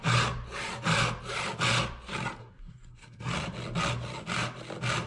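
Brass-backed dovetail saw cutting through a small block of walnut in quick back-and-forth strokes, with a short pause about two and a half seconds in.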